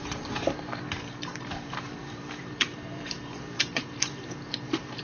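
Close-miked eating sounds: chewing a mouthful of spaghetti with soft, irregular wet mouth clicks and smacks. A faint steady hum sits underneath.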